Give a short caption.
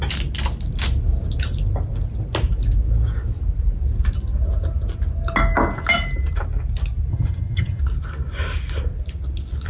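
Eating sounds: metal chopsticks clicking and scraping against a foil-lined tray and plate while picking up noodles, with some chewing, over a steady low hum.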